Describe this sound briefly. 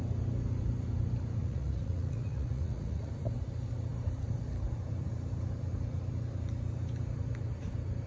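Steady low rumble with a faint hum in it, unchanging.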